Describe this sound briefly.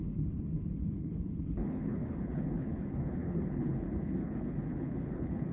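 Boeing 737 jet engines at takeoff thrust, heard from inside the cabin as a steady, loud rumble during the takeoff and climb.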